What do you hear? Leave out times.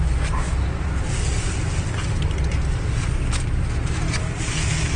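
Two kittens scuffling and wrestling on a sheet of cardboard: scattered scratches and scrapes of claws and paws.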